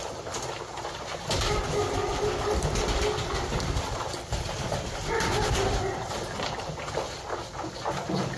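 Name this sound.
pigeon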